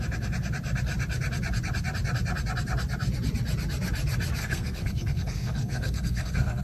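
Colored pencil colouring on paper in quick, even back-and-forth strokes, a steady fast scratching, over a low steady hum.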